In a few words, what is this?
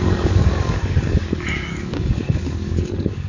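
ATV engine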